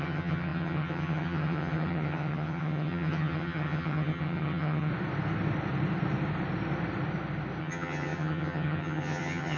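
A spatula stirring and scraping a spice paste in a steel bowl, starting about eight seconds in, as a series of quick scrapes and clinks. A steady low rumble runs underneath throughout.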